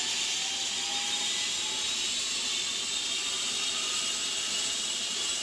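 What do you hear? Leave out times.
Turbine engines of a Eurocopter EC135 air-ambulance helicopter spooling up at start-up.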